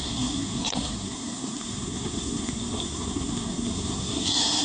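Snowmobile engine running at a steady, even pitch, with a sharp click about a second in.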